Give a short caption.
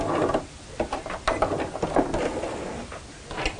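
Butterick electric sewing machine stitching.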